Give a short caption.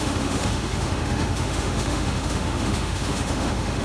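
T-25 tractor's two-cylinder air-cooled diesel running steadily while it pulls and drives a Welger AP 45 small square baler. The baler's mechanism clatters along with it.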